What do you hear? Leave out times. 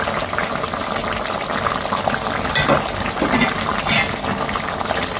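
Mutton and tomatoes simmering in an aluminium pot, a steady bubbling.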